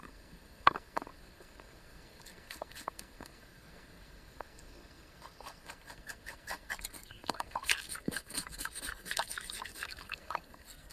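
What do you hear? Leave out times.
A knife scraping and cutting a fish on a wooden cutting board, with scattered sharp knocks and short bursts of water splashing and trickling as the fish is rinsed.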